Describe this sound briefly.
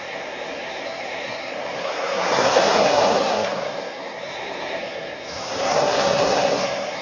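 Sea waves breaking and washing up a sandy beach.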